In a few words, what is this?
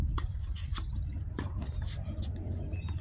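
pickleball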